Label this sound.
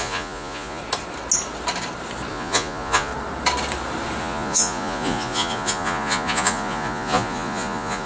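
metal plate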